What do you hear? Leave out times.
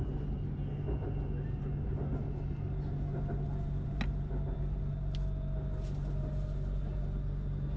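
Electric metro train running on an elevated track, heard from inside the car: a steady low drone with a faint motor whine that slides in pitch.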